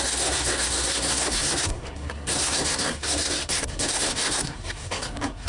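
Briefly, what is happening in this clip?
Hands brushing and rubbing dried sand off a sheet of cold-press watercolour paper.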